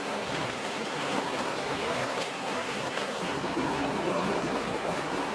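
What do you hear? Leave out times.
Fast-flowing stream rushing over rocks: a steady, continuous wash of running water.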